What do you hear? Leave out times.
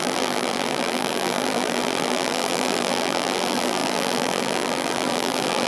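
McDonnell Douglas DC-10-30's General Electric CF6 turbofans running as the airliner moves along the runway.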